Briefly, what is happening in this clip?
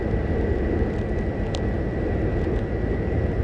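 Steady road and engine noise inside a car's cabin at highway speed, with a steady high-pitched whine above it.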